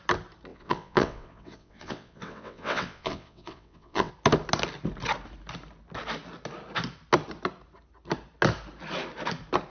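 Fingerboard clacking on a cardboard board-game box and tabletop: many quick, irregular knocks and taps as the little deck and wheels pop, flip, land and grind during trick attempts.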